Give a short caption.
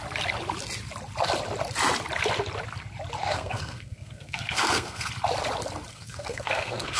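Shallow muddy floodwater being waded through and struck with a bamboo polo fish trap.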